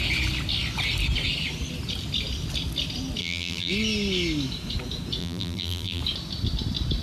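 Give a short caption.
Birds chirping and twittering, a dense, continuous chatter of small calls.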